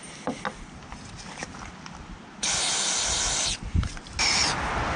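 Aerosol mass airflow sensor cleaner sprayed through its straw onto the sensor in two short hissing shots of about a second each, with two light clicks before them.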